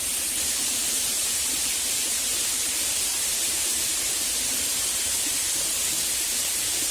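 Small stream running, a steady, even rushing hiss with no change.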